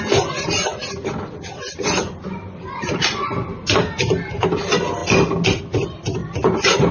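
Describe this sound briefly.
Metal spatula scraping and stirring around the inside of a steel kadhai in quick, irregular strokes, as sugar and ghee melt into caramel.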